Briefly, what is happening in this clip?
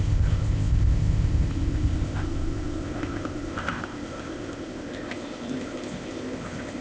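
Small sea waves washing and trickling over coral rubble and rocks, with a steady motor drone underneath.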